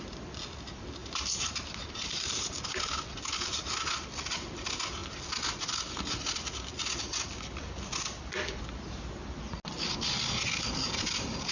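Kitchen knife peeling red apples held in the hand: faint, quick crisp cutting strokes through the skin, several a second, with a momentary break about nine and a half seconds in.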